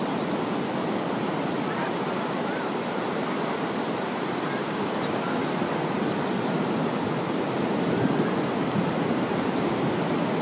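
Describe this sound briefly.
Ocean surf breaking on a sandy beach: a steady rushing wash of waves that swells and eases slowly.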